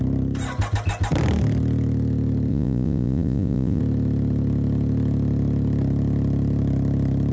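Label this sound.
motorcycle engine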